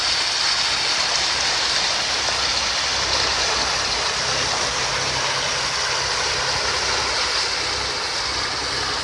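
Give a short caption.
Motor cruiser's Volvo Penta inboard engine passing by.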